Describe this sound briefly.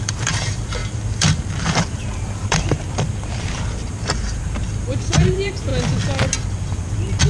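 Steel shovel blade striking and scraping into a pile of loose dirt, about seven separate strokes.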